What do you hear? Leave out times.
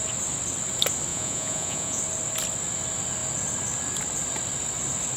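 Steady high-pitched insect chirring throughout. Over it, a few light clicks and knocks.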